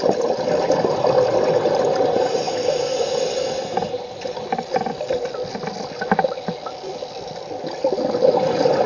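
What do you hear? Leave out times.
Scuba diver breathing underwater through a regulator, heard close on the camera.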